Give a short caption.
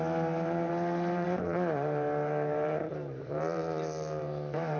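Rally car engine at high revs.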